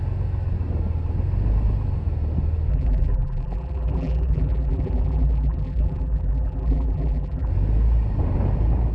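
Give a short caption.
Off-road vehicle crawling slowly over a rough trail, its engine rumbling low and uneven as the throttle changes, with knocks and scrapes from the body and brush now and then.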